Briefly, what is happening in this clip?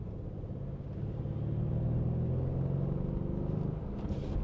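Tuned Mercedes C63 AMG's 5.5-litre twin-turbo V8 running under way, heard from inside the cabin.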